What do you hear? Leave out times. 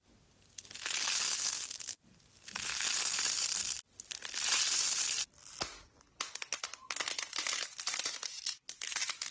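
Crunchy foam slime and clay squeezed by hand.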